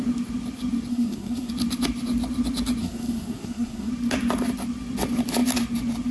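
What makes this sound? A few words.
eyeshadow scraping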